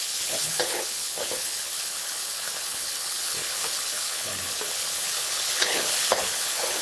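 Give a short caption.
Sliced raw meat hitting a hot wok of frying garlic, setting off a sudden loud sizzle that keeps going as it is stir-fried. A metal spatula scrapes and clinks against the steel wok many times throughout.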